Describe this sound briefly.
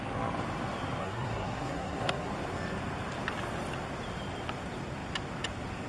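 Steady low rumble of distant engines, with a few short clicks.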